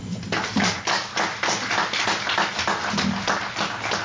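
An audience applauding: a crowd clapping by hand, starting about half a second in.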